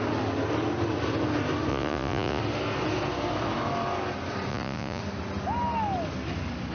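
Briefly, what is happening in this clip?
Engines of several RUSH Pro Mod dirt-track race cars running together as the field comes off the checkered flag.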